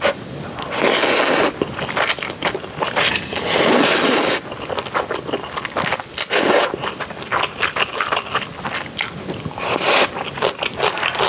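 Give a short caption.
Person eating instant ramen noodles close to the microphone: several long slurps of noodles between stretches of wet chewing full of quick mouth clicks.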